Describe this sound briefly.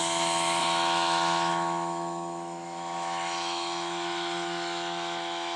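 Engine and propeller of a 4-metre radio-controlled An-2 biplane model flying overhead: a steady pitched engine note that sweeps in pitch as the plane passes.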